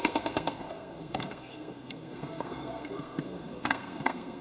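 Paintball markers firing: a quick string of shots, about ten a second, at the start, then a few single shots near the end, with voices murmuring in the background.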